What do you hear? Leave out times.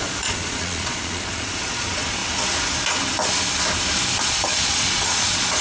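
Ground onion paste sizzling in hot oil in a metal kadai while a spatula stirs and scrapes it, with many sharp scraping clicks against the pan.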